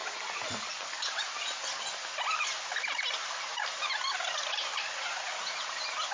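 Birds chirping and calling in short, scattered chirps.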